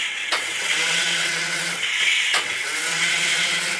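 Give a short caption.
Small electric motor of a model railway turntable with a tank locomotive on it, whining. It starts in several short spurts, each rising in pitch as it spins up.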